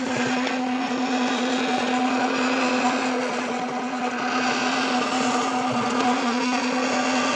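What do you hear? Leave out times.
Small electric motor running steadily with a constant hum and whir, driving a homemade PET-bottle filament maker.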